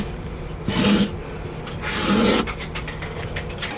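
Black felt-tip marker drawing lines on a sheet of paper laid on a wooden desk: three faint scratchy strokes about a second apart.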